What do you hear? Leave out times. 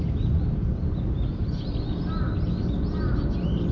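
Birds calling.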